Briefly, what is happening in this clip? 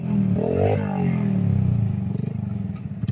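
Small motorcycle engine running just after being kick-started back to life from a stall, revved up and down.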